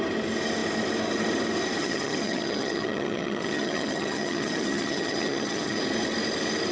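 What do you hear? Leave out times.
Wood lathe running while a hand-held gouge cuts into the face of the spinning wooden blank: a steady scraping, shaving sound over the lathe's hum.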